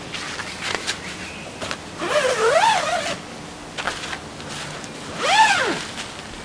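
Sierra Designs Convert 2 tent's door zipper being pulled along the curved door edge in two long strokes, a few seconds apart. Each stroke has a pitch that rises and falls with the pull.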